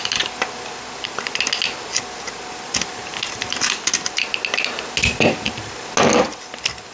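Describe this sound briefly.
Small screwdriver working a screw out of the plastic truck of a model freight car.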